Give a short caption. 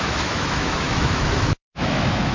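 Steady rushing noise with no distinct events.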